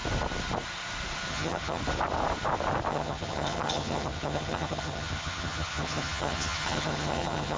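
Steady background room noise with a few soft rustling bursts, the most noticeable about two to three seconds in.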